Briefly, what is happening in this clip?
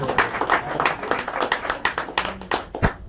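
Small club audience applauding, the clapping thinning out and dying away.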